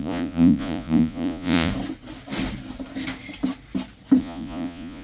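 Many short, irregular taps and rubbing against wood.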